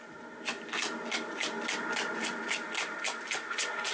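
Tarot cards being shuffled by hand, a quick even run of soft card slaps about five a second, starting just under a second in.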